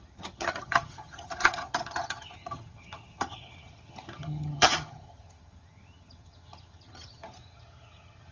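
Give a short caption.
Hard plastic case being handled.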